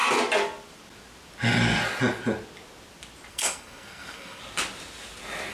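Empty aluminium drink cans clattering briefly against each other, followed by a short thud and two separate sharp clicks over quiet room tone.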